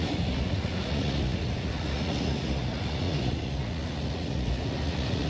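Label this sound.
freight train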